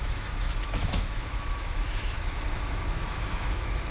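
Steady low background rumble in the microphone recording, the same noise that runs under the whole narration, with a faint steady tone above it and a couple of faint clicks about a second in.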